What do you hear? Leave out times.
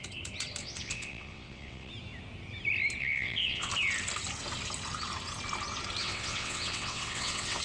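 Water splashing and sloshing in a plastic basin as hands squeeze and open bags of coloured water, with plastic bag crinkling.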